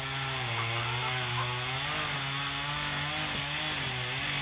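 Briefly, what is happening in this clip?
A two-stroke chainsaw running at cutting speed, its pitch dipping and rising again and again as it cuts.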